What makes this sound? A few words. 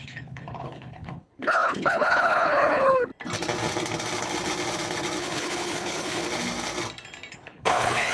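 rooster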